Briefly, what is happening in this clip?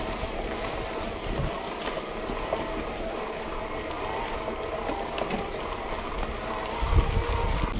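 Hardtail mountain bike being ridden over a rough trail.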